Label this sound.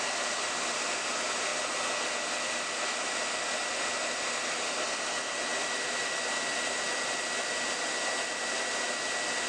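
hair dryer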